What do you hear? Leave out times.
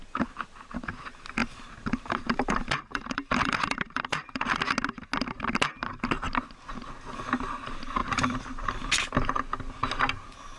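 Handling and movement noise from a player moving quickly over a leaf-strewn forest floor: irregular footsteps, rustling and scraping, with many sharp knocks and clicks scattered throughout.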